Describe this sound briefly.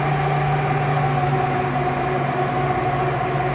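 Dell PowerEdge 1950 server's eight cooling fans running at high speed during power-on startup: a steady, loud rush of air with a constant whine over it.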